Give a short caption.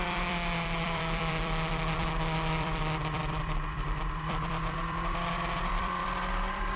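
Onboard sound of a motorcycle engine at speed on a race track, its pitch falling and rising several times with throttle and gears.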